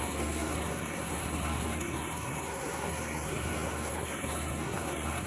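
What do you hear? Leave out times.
Massey Ferguson 385 tractor's diesel engine running steadily.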